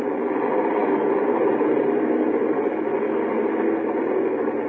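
Steady, muffled engine noise of a naturally aspirated drag car making its run, thin and dull, with no deep bass or bright top, as if re-recorded from a screen.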